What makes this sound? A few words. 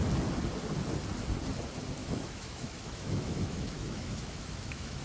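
thunderstorm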